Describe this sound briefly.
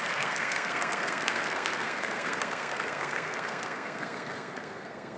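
An audience applauding.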